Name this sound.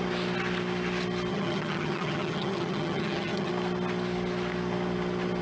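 electrical hum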